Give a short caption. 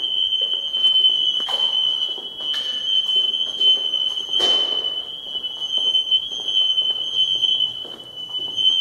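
Several interconnected Kidde/Firex smoke alarms sounding together in full alarm, their high-pitched tones overlapping into one near-continuous shrill tone: a false alarm, with no fire. A few knocks sound under it.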